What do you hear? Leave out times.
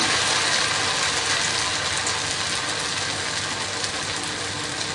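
Portions of a flattened-rice (chire) and rice-flour mixture sizzling as they deep-fry in hot oil in a steel kadai.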